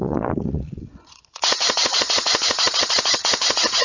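Amoeba AM-014 Honey Badger airsoft electric rifle firing a long full-auto burst, a fast, even rattle of shots starting about one and a half seconds in and lasting nearly three seconds. Before it, about a second of low rustling noise.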